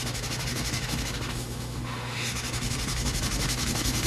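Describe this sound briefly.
Felt-tip marker scribbling on paper as an area is coloured in: faint, quick back-and-forth strokes.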